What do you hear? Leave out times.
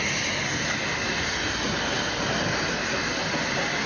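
Steam locomotive blowing off steam: a steady hiss of steam venting from the top of its boiler.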